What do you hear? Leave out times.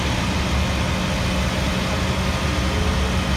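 Heavy boom crane truck's engine running steadily, a low, even drone with a constant hum.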